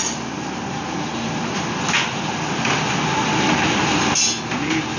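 Houseboat engine running steadily, a continuous mechanical drone, with two brief clicks about two seconds and four and a half seconds in.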